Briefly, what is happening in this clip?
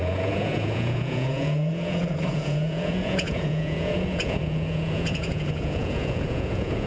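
Race car engine accelerating hard.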